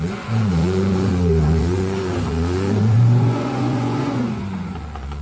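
Lada Niva's four-cylinder engine revving hard under load as the car churns through mud, its pitch swinging up and down several times and loudest a little past the middle.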